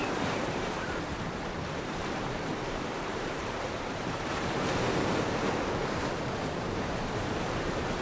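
Waves washing on the shore, a steady rushing noise that swells about four and a half seconds in.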